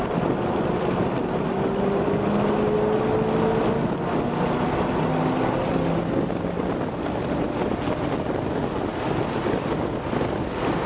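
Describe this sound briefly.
Inside the cabin of a 2006 Chevrolet Corvette with its 6.0 L LS2 V8 and automatic, driven hard on a race track.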